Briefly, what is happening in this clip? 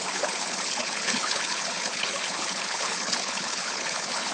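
Water from a rock-garden fountain splashing and trickling over stone into a shallow pool.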